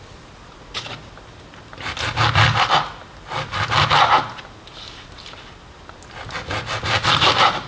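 Serrated kitchen knife sawing through a lemon with its peel on, the blade rasping back and forth and scraping the wooden cutting board, in three bouts of quick strokes.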